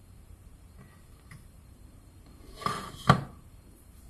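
Hands handling a cardboard box and a plastic figure: a few light ticks, then a short scraping rustle nearly three seconds in, followed right after by a sharp click, the loudest sound.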